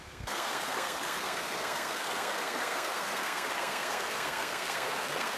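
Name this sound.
stream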